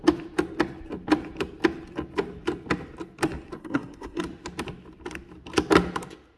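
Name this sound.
screwdriver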